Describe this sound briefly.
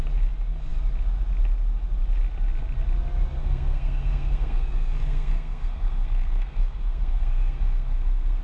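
Audi S4 driven hard on a race track, heard from inside the cabin: a heavy low rumble of road and wind noise with the engine note rising and dropping at intervals as the car accelerates and lifts.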